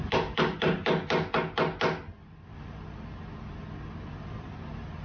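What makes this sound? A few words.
hammer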